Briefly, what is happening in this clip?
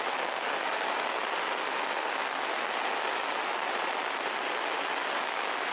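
Heavy rain falling steadily, an even, unbroken hiss of drops.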